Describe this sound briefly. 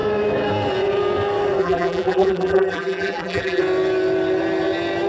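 Several small winged sprint cars racing on a dirt oval, their engines running together at high revs. The pitch rises and falls as the cars go down the straights and lift for the turns.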